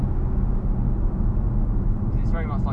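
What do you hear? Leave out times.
Inside the cabin of a MK7 Volkswagen Golf R under way: the steady drone of its turbocharged four-cylinder engine mixed with road and tyre noise.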